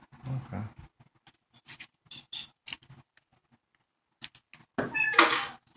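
A house cat meows once, loud and brief, about four and a half seconds in. Before it, faint clicks and rustles of bills and cards being handled in a leather billfold.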